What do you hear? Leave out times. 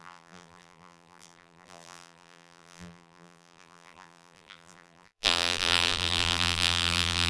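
A dog eating dry kibble from a plastic bowl: faint crunching and small clicks of kibble against the bowl.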